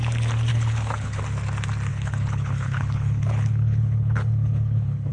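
Audi allroad idling with its muffler removed: a steady, low exhaust drone at the tailpipe.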